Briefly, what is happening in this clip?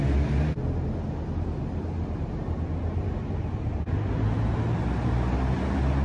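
Volkswagen Golf GTI's turbocharged four-cylinder engine running as the car pulls away and drives off through a parking garage, its pitch rising and falling.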